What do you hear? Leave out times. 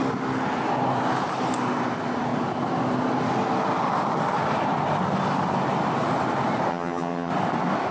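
Road traffic passing steadily, a continuous rush of tyres and engines.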